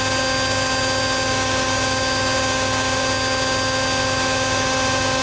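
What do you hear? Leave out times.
Hoover Ecologic 1300 washing machine on a dry spin test with an empty drum, its motor and drum whining steadily at high spin speed.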